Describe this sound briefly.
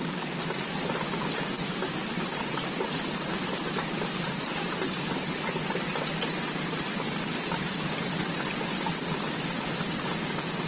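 Steady rain falling.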